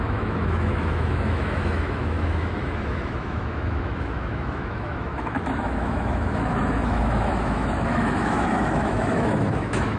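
Outdoor street noise: a steady, traffic-like rumble that grows louder over the last few seconds, with a few sharp clicks near the end.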